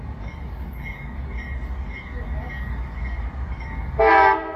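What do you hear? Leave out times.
CSX freight locomotive air horn sounding four blasts as the train approaches.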